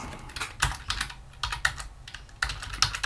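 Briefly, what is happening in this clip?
Typing on a computer keyboard.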